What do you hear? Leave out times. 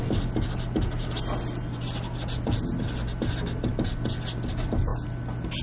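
Felt-tip marker pen writing on paper: faint, short, irregular strokes as letters are drawn, over a low steady hum.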